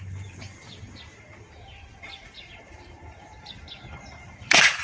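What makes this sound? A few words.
toy gun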